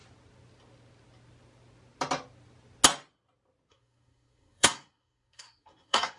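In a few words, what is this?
angle grinder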